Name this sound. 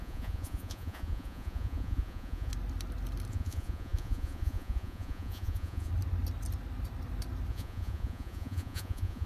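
tools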